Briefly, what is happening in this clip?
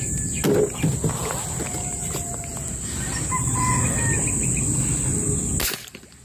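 Outdoor rural ambience: a steady high-pitched insect drone over low background noise, with faint bird calls, likely chickens, and several sharp knocks scattered through it.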